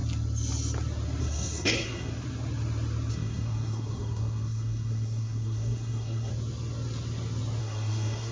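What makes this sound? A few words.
car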